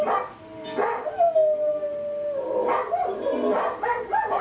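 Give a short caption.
A dog howling: a string of wavering howls.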